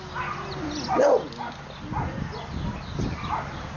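A dog gives a short faint whine, then barks once about a second in.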